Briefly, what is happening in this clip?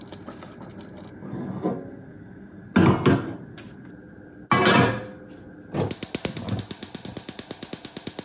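Tomato curry sauce simmering in a stainless steel saucepan, a faint steady bubbling with small pops.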